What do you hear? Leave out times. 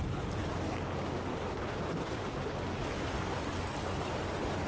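Wind rushing over the microphone and sea washing against the breakwater, with a steady low drone underneath.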